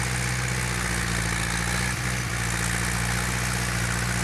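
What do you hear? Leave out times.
Ursus C-360 tractor's diesel engine running steadily in several spliced stretches at different engine speeds, the pitch jumping at each cut, including a stretch under load pulling a plough.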